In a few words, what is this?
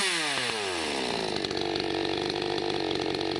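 chainsaw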